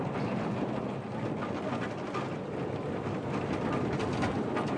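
Bobsled coaster car running fast through its half-pipe trough: a steady rushing rumble from its wheels on the track, with scattered clicks and knocks.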